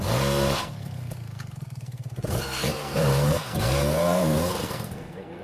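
Dirt bike engine revving hard in repeated rising and falling surges as the bike churns through mud, the rear wheel spinning and throwing dirt; the revving eases off near the end.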